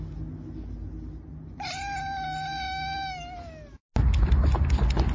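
A tabby kitten meowing once: one long meow about one and a half seconds in, held steady and then falling in pitch as it ends. After a sudden cut about three and a half seconds in comes a louder, dense clicking and rustling.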